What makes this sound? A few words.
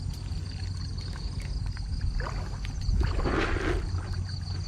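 water splashing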